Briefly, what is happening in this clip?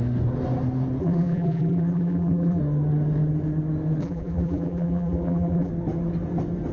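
Electric multiple unit train accelerating.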